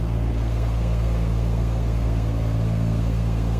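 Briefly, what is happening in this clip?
Takeuchi TB016 mini excavator's diesel engine running steadily, with the hydraulics working as the machine swings and moves its arm.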